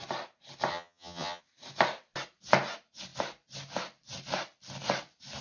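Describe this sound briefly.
Kitchen knife chopping a head of white cabbage into shreds on a wooden cutting board.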